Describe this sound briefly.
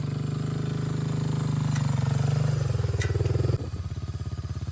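Small gasoline engine of a homemade ride-on machine with spiked steel wheels, running hard as it churns across dirt.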